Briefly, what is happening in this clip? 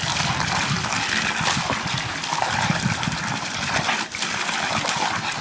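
Garden hose spray splashing steadily into a galvanized washtub of water and onto the grass.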